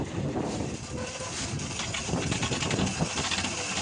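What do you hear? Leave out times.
Concrete mixer machine running at a construction site: a loud, continuous engine drone with mixing clatter.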